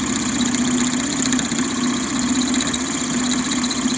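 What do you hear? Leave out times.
Warco lathe running steadily with a 6.8 mm twist drill cross-drilling a part, a constant hum. The drill is breaking through into the part's bore on the far side, so it cuts intermittently and has to be fed very gently.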